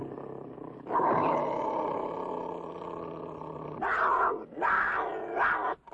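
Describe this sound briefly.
Cougar growling and snarling.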